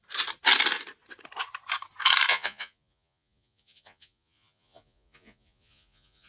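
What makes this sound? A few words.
slime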